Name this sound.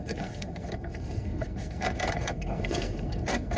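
paper bag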